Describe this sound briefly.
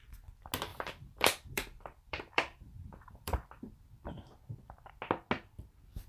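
Thin plastic water bottle crackling and clicking as it is drunk from and flexes in the hand.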